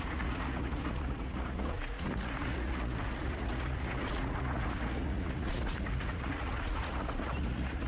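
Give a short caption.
Wind buffeting a mountain bike rider's camera microphone as a continuous low rumble, with frequent clatters and knocks from the bike rattling over rough dirt trail.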